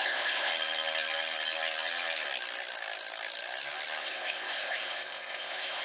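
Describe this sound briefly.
Freehub of a Xentis Mark 1 four-spoke carbon rear wheel buzzing as the wheel spins freely.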